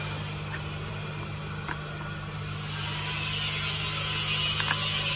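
A few sharp plastic clicks and rubbing as a small rocker switch and its wires are pushed and worked into a plastic housing, over a steady hiss and low hum.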